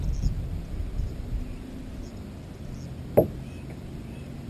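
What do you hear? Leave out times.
Wind and water noise on a bass boat drifting on choppy water.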